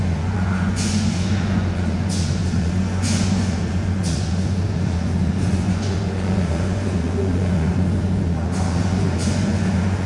Soundscapes > Indoors
Someone cutting glass and fusing it in a workshop. Recorded on phone.